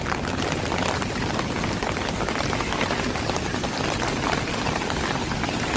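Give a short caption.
Steady rain falling, with many close drop hits over an even hiss.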